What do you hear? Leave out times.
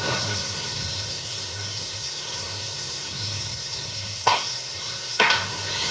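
Mutton korma gravy sizzling in a metal pot as stock is poured in and stirred with a spatula, over a low steady hum.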